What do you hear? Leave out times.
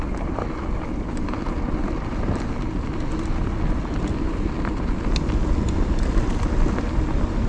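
Wind rushing and buffeting across the microphone: a steady noise that swells and eases, with a few small clicks.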